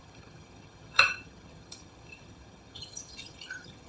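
A single sharp tap about a second in, then milk beginning to pour into thick melted chocolate in a glass bowl, a soft splashing that grows louder near the end.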